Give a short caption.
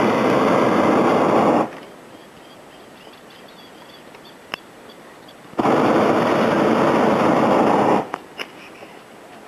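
Hot air balloon's propane burner firing in loud blasts that start and stop abruptly.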